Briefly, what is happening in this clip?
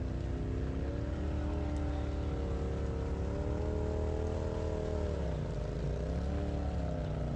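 Polaris side-by-side UTV engine running under load and revving as the machine, stuck deep in a mud hole, tries to drive out.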